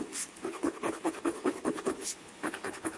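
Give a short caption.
A coin scratching the coating off a lottery scratch-off ticket.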